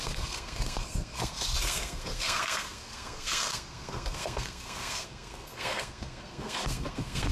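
Scattered short scuffs and scrapes with a few sharp knocks, two of them louder near the end: handling and movement noise on a gritty concrete floor.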